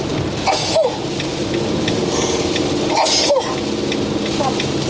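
Inside a motorhome's cab on a wet road: a steady engine and tyre drone with rain on the windscreen. The windscreen wipers sweep across the glass twice, about a second in and again at about three and a half seconds, each with a short squeak of the blade.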